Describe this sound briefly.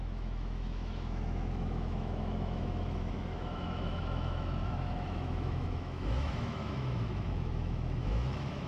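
Saab turbocharged four-cylinder engine idling steadily just after its first start on a newly fitted throttle body, running smoothly; it sounds good.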